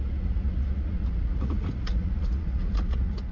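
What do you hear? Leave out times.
Steady low rumble of a car's idling engine heard from inside the cabin.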